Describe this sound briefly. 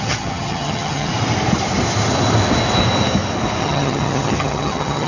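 Hiroden 5000-series Green Mover low-floor tram running on street track: a steady rumble of wheels on rail with an electric motor whine that falls in pitch as it passes.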